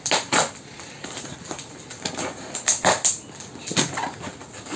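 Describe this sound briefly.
Scissors cutting and scraping through packing tape and cardboard on a parcel: irregular sharp snips and clicks, with short stretches of crinkling and scraping.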